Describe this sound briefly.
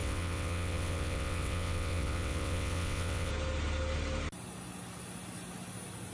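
Cummins natural-gas engine of a 200 kW generator set running steadily under heavy load, with a deep engine tone.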